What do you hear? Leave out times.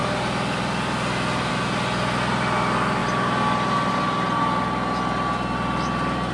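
Compact tractor with a front loader, its engine running steadily as it drives along, with a steady high whine over the engine hum.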